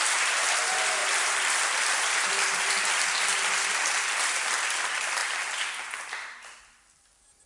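Audience applauding, dense and steady, dying away about six seconds in.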